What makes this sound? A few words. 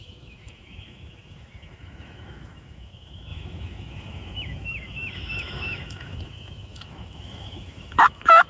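turkey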